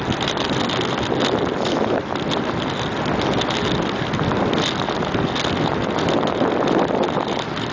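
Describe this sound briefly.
Wind buffeting the microphone of a camera mounted on a moving bicycle, mixed with the bicycle's tyres running on pavement. Frequent small knocks and rattles come through as the bike rolls over the path.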